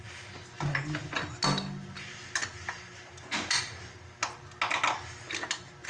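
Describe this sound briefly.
Irregular clicks, knocks and clinks of hard objects being handled, over a steady low hum.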